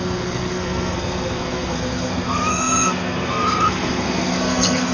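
A motor running steadily with a low hum. About halfway through come two short whistled calls, and near the end a quick high falling chirp.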